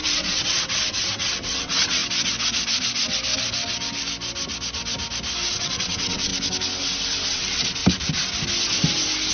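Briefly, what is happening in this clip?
Hand sanding with a small piece of 220-grit sandpaper over wood-filler patches on an old wooden tabletop finish.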